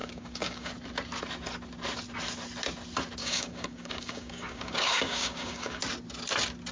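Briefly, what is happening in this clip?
Cut cardstock pieces being peeled off a sticky Cricut cutting mat: irregular papery peeling, crackling and rustling with scattered sharp clicks.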